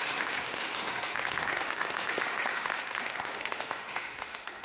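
Audience applauding: many hands clapping, thinning and dying away near the end.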